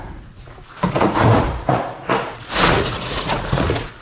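Plastic rustling and crinkling, in several bursts, as a black garbage bag of toys and a bundle of balloons and plastic ribbon are handled and rummaged through, with a soft thud or two.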